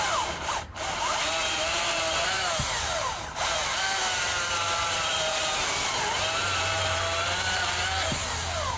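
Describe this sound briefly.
Ego CSX5000 20-inch cordless electric chainsaw running in high gear while cutting through a log about 9 inches thick. Its motor whine sags in pitch under load and climbs back. It cuts out briefly a few times.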